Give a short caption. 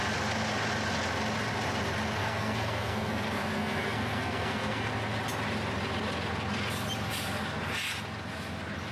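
Norfolk Southern freight train led by GE C44-9W and ES44AC diesel locomotives approaching and passing close by. The locomotives' engines grow steadily louder.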